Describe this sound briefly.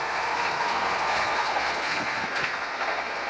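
Rajdhani Express, an electric locomotive hauling LHB coaches, passing close at speed.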